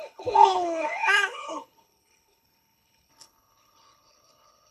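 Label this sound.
baby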